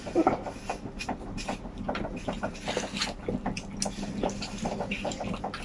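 Close eating sounds: chewing and mouth smacks, with fingers tearing meat from a whole grilled chicken on aluminium foil. It comes as an irregular run of small clicks and wet smacks.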